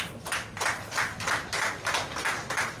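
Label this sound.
clapping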